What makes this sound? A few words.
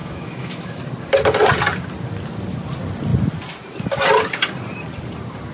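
pouring water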